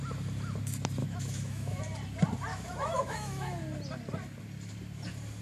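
A horse whinnying about two seconds in: a long call that falls in pitch, over a steady low hum, with short bird calls and a sharp knock.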